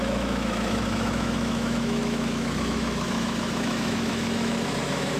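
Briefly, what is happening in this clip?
Toyota truck engine idling steadily.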